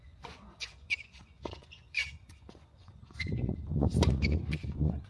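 Outdoor tennis court ambience. Birds chirp here and there over scattered short taps and scuffs. From about three and a half seconds in, a louder low rumble lasts nearly two seconds.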